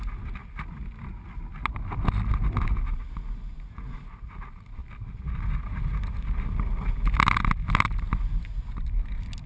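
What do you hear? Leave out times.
Wind buffeting a GoPro camera mounted on a kitesurfing kite's strut: a steady low rumble with frequent short snaps and knocks.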